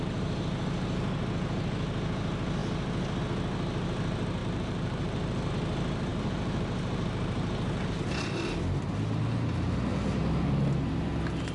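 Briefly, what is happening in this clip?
Scania MaxCi low-floor city bus's diesel engine running as the bus drives, heard from inside the passenger cabin with road and body noise.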